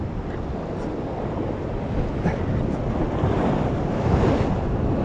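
Ocean swell breaking and washing against a rock ledge, with wind buffeting the microphone. The surge grows louder in the second half.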